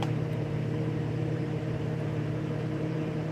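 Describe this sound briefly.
Steady hum of a small motor, holding one even pitch with a few faint ticks over it.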